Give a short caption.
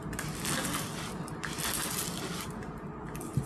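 Clear plastic film on a diamond painting canvas crinkling as it is smoothed flat by hand.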